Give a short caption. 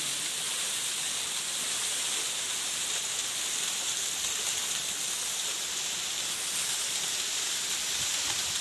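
Water pouring down a partly frozen waterfall: a steady rushing hiss.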